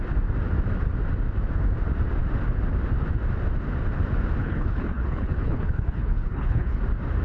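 Steady wind rush buffeting the microphone of a camera carried aboard a Blitz RC Super Skysurfer model glider in flight, a dense low rumble without any clear tone or knock.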